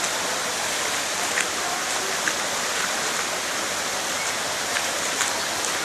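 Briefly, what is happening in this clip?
Heavy rain falling steadily onto standing floodwater, an even dense hiss with scattered sharper drop hits.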